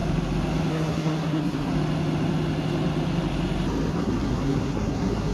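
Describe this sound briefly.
JCB backhoe loader's diesel engine running steadily close by.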